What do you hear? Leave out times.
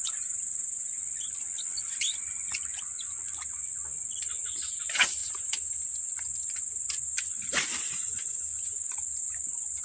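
Steady high-pitched insect chorus, like crickets, with scattered bird chirps and a few sharp clicks.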